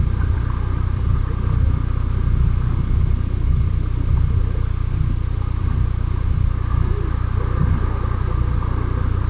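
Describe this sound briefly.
A steady, flickering low rumble.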